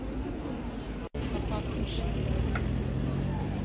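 Busy city street ambience with passers-by talking in the crowd. It drops out abruptly for an instant just over a second in. After that a low, steady engine hum joins it.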